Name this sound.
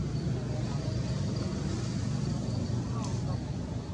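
ambient noise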